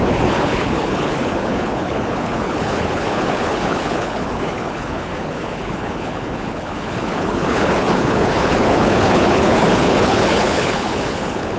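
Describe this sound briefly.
Sea waves breaking and washing on the shore in rising and falling swells.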